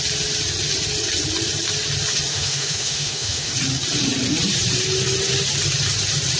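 Diced green plantain frying in a nonstick pan, a steady sizzle, with a wooden spatula stirring the pieces near the end.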